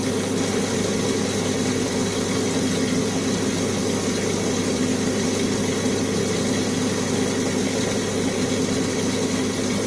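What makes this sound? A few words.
finishing machine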